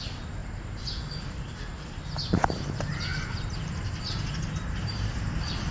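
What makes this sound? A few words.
bird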